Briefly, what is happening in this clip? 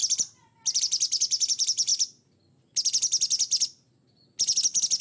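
Orange-bellied leafbird (cucak cungkok) singing loudly in rough, rapid high-pitched phrases of chattering notes.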